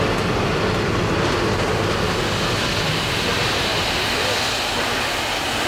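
Steam-hauled passenger train behind Victorian Railways R class locomotive R761 rolling past: a steady noise of wheels and running gear. Its low end fades about four seconds in, leaving a higher hiss.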